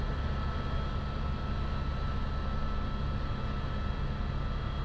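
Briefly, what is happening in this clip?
Helicopter in flight heard from inside the cabin: a steady low rotor and engine drone with a thin, steady high whine above it.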